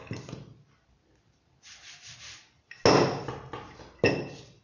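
Wooden rolling pin working a slab of dough on a plastic-covered table: a few soft rubbing strokes, then two sharp knocks about a second apart, the first the loudest.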